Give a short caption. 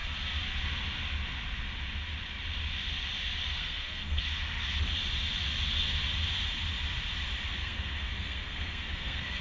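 Wind buffeting the camera's microphone.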